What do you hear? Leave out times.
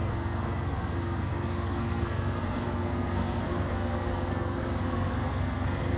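Hitachi Zaxis 670 hydraulic excavator's diesel engine and hydraulics running steadily as it digs and swings loads, a loud low drone with a steady hum.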